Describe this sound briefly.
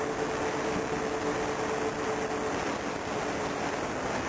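Airflow and wind rushing over the onboard camera of a Multiplex TwinStar II RC plane in flight: a steady, loud hiss.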